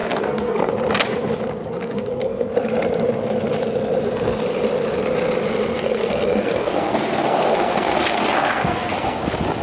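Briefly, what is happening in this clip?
Longboard wheels rolling fast on rough asphalt: a loud, continuous rumble, with a couple of sharp clicks.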